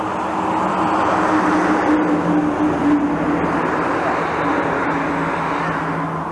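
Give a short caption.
Road traffic: cars passing on a nearby road.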